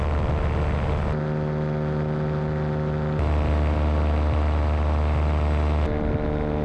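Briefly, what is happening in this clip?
Paramotor engine and propeller running steadily in flight, a constant drone.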